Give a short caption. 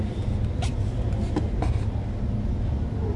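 Handling noise from a smartphone turned over in the hand.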